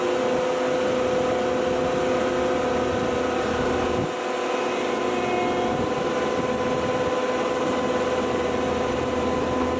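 Diesel engine of a Cat 299D3 compact track loader running steadily, with a steady whine over the engine sound; the sound briefly dips about four seconds in.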